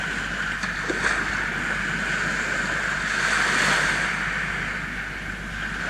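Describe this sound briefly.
Small sea waves breaking and washing up a sandy beach.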